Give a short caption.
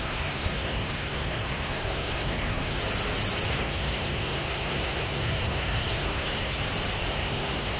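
HSBC Rain Vortex indoor waterfall, a column of water falling from the roof's oculus into the pool below, making a steady rush of water with a strong hiss.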